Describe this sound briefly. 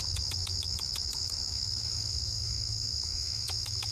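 Steady high-pitched chorus of insects, typical of crickets.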